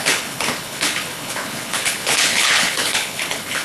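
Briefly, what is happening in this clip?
Crisp packet crinkling and crackling faintly in short, scattered rustles as a cat rummages in it.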